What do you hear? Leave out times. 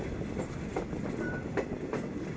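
Passenger coach of the Thai ordinary train 211 running along the line, heard from its open doorway: a steady rumble of wheels on rail with scattered clicks and clacks.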